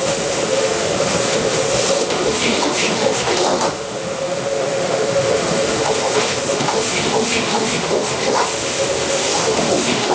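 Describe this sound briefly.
Egg fried rice sizzling in a wok over a gas burner, with a metal ladle scraping and clanking against the wok again and again as the rice is stirred and tossed.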